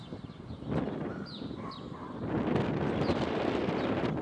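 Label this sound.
wind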